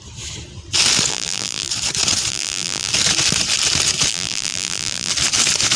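Dry straw crackling and rustling: a dense run of crisp crackles that starts suddenly about a second in and stops suddenly near the end.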